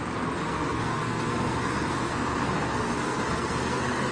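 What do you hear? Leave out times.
Heavy diesel truck engines working up a steep bend.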